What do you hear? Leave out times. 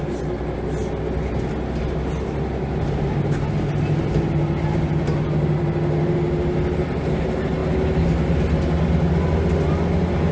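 Scania L94UB bus's diesel engine thrashing under acceleration, heard inside the saloon.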